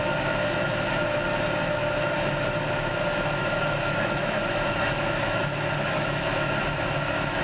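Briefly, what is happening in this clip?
Race car at steady high speed: a continuous engine drone whose pitch holds nearly constant, over tyre and road noise.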